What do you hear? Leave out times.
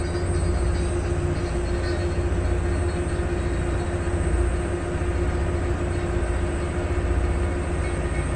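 Passenger ferry's engine running steadily under way: a constant drone with one steady hum, over an unsteady low rumble of wind and water rushing past.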